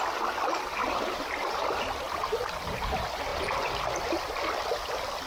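Flowing water gurgling and trickling, a low, even wash with small scattered gurgles.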